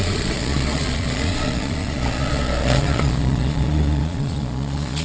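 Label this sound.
motorcycle engine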